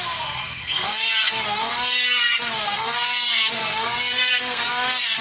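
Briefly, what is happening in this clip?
Electric hand planer running as it is pushed through a wooden plank.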